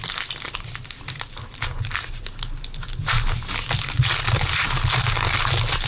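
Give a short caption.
Foil trading-card pack wrapper being torn open and crinkled by hand.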